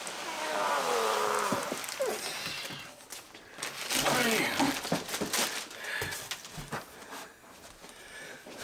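Clear plastic bag crinkling and rustling, with cardboard rubbing, as a large boxed statue is pulled up out of its plastic bag and cardboard shipping carton and set upright. The crackly handling is loudest about three and a half to five and a half seconds in and quieter after.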